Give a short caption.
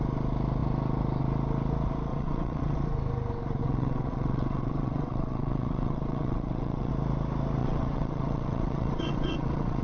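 Motorcycle engine running steadily at cruising speed under loud wind rush, heard from on the bike.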